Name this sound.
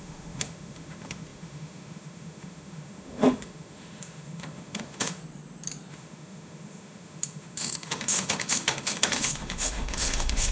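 ratchet wrench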